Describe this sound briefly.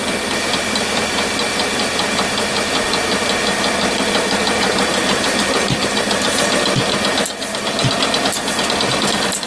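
Rhombic-drive Stirling engine running on its test run.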